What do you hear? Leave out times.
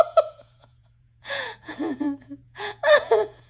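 A woman laughing in fits.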